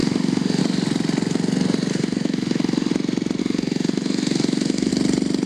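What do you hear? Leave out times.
DLE-111 twin-cylinder two-stroke gas engine of a 100cc RC Yak running steadily on the ground with a fast, even firing beat.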